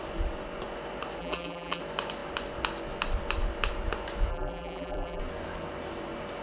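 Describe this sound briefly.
A kitchen knife cutting soft steamed rava dhokla in a steel plate.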